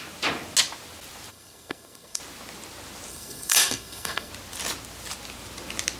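Clear protective plastic film being peeled off a new GoPro Hero 9 Black: a few sharp crackles of the film, the loudest a little under three and a half seconds in, then a quick flurry of small crackles near the end.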